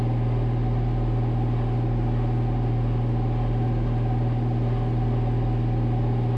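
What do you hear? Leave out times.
John Deere tractor engine under steady load, driving a PTO-powered forage harvester that is chopping alfalfa haylage, heard from inside the tractor cab. It is a loud, even drone with a strong low hum that holds one pitch.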